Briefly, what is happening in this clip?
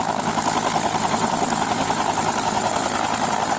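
Bell UH-1 Huey helicopter running on the ground, its turboshaft engine and main rotor turning at a steady pace, with a thin, high, steady turbine whine over the rotor noise.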